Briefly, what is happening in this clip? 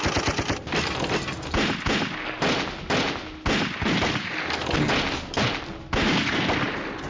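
Sustained gunfire in a shootout: many pistol and rifle shots in quick succession, some in rapid runs like automatic fire, with only brief gaps.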